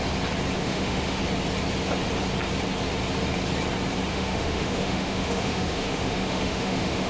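A car engine idling steadily, a low even hum with a hiss over it. A soft knock about seven seconds in.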